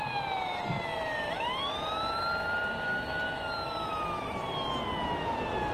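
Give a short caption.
Wail siren from an RC model fire truck's sound unit.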